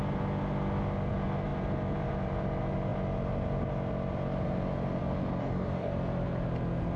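Honda FourTrax Foreman ATV engine running steadily under way at riding speed, its pitch easing down a little in the second half as the throttle comes off.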